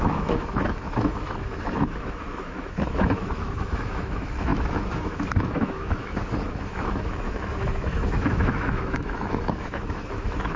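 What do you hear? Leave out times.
Mountain bike descending a rough, rocky singletrack, recorded on an action camera: constant tyre noise over dirt and rock with frequent knocks and rattles from the bike, and wind rumble on the microphone.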